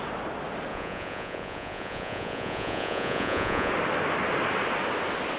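Surf breaking on a sandy shore: a steady wash of small waves that swells louder about two and a half seconds in and then eases.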